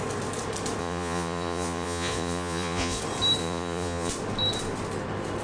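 Mustard seeds popping and crackling as they dry-roast in a hot stainless steel pan: a constant scatter of small clicks. A few louder clicks ring briefly on the steel.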